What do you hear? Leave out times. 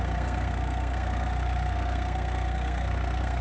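Compact tractor engine running steadily under load while its front-loader bucket pushes snow, heard from the operator's seat.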